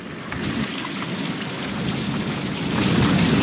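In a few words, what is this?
thunderstorm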